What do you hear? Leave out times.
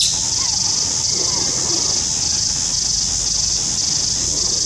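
Forest ambience: a steady high-pitched insect drone with a few bird chirps on top.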